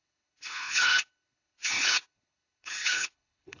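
Cordless drill with a fine bit drilling component holes through an etched copper circuit board: three short runs of the motor, each about half a second with a high whine, separated by silent pauses.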